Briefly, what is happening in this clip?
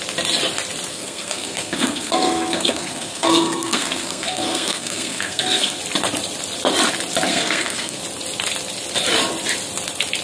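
Small dried anchovies (teri medan) frying in hot oil in a metal wok, a steady sizzle, with a metal spatula scraping and clinking against the wok throughout.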